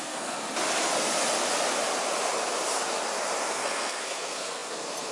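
Ocean surf breaking and washing up a sandy beach, a steady rush of noise that changes abruptly about a second in and again near the end.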